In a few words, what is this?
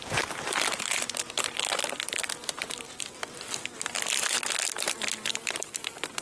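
paper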